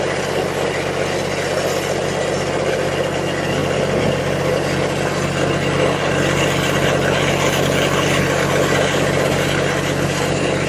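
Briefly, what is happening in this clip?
Steady low engine-like hum under a constant hiss, unchanging throughout, like a motor left idling.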